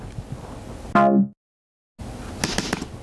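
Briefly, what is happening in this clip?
Laptop keyboard typing.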